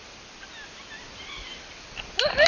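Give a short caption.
Dogs barking, short faint barks at scattered intervals.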